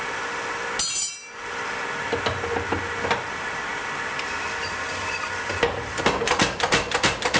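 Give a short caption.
Power hammer striking a glowing steel bar between its dies in fast, repeated blows, with a steady hum underneath.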